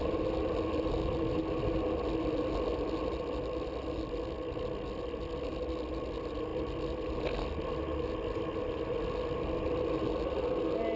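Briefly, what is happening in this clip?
Engine of the camera's motor vehicle running steadily at low speed, heard from on board, over a low rumble of wind noise.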